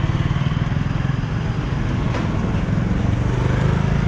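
Busy street traffic: a small motorcycle engine running close by, with the hum of other traffic behind it, a little louder near the end.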